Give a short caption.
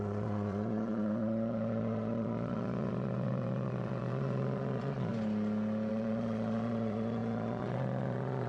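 Turbocharged 2JZ straight-six in a Toyota 4Runner run hard on a chassis dyno. The engine pitch climbs, drops back sharply several times.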